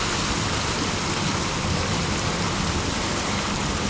Litvínov, Czech Republic - Kopisty (the outside of the pipes)
Most Basin, North Bohemia
These sounds were recorded in the area of the former village of Kopisty. Kopisty was demolished (in the 70's) to make way for the expanding mines and petrochemical industries. There are many kilometers of pipes in the landscape. There is black liquid tar flowing from these pipes.
13 September 2015, 13:00